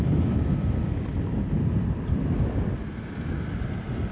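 Wind buffeting the camera microphone: a low, irregular rumble that rises and falls in gusts.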